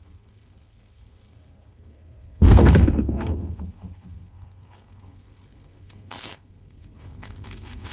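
Canoe hull smacking into the bank: one loud thump about two and a half seconds in that rings on for about a second, followed by a few lighter knocks and clicks. Insects buzz steadily in the background.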